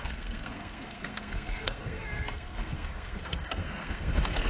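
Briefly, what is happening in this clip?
Ride noise from a camera mounted on a moving e-mountain bike.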